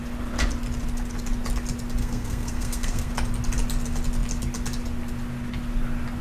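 Typing on a computer keyboard: a run of irregular key clicks over about five seconds, with a steady low electrical hum underneath.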